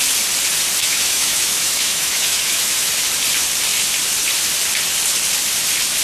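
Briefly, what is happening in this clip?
Heavy rain falling steadily: a dense, even hiss with a fine patter of individual drops.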